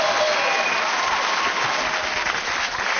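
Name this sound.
audience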